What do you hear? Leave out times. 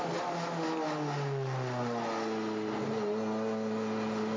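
Renault Clio III Cup race car's four-cylinder engine heard from inside the cockpit, pulling in third gear.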